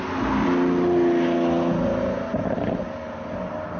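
Lamborghini Aventador's V12 engine running as the car drives along, a steady engine note that changes and drops lower about two and a half seconds in.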